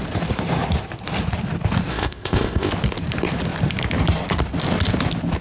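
Plastic packing tape being peeled off a cardboard box, crinkling and crackling, with a few sharp clicks along the way.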